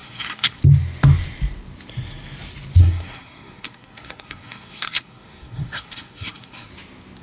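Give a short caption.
Off-camera handling noise: scattered light clicks, brief rustles and scrapes, and a few soft low thumps, with quiet gaps between them.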